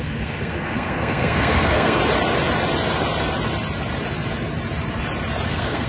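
Small waves washing onto a sandy shore, with wind rumbling on the microphone; the surf swells briefly about two seconds in.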